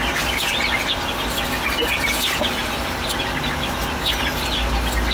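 Birds chirping in short scattered calls over a steady low hum.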